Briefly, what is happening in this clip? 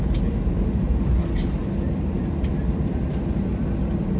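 Steady low rumble of an airliner heard from inside the cabin as it taxis after landing.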